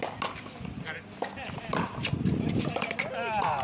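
Pickleball rally: sharp pocks of paddles striking the hard plastic ball, a string of about seven hits at irregular spacing, with voices faint near the end.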